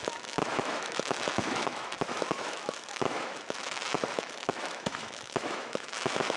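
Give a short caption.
Consumer firework cake (multi-shot aerial repeater) firing a long, rapid string of shots, with many sharp reports in quick succession from the launches and bursts overhead. A few whistles fall in pitch among the bangs.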